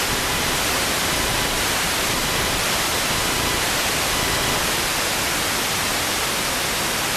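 Steady hiss of static from a wideband FM receiver (SDR) tuned to 66.62 MHz in the OIRT band, with no programme audio coming through. Faint thin whistles come and go in the middle.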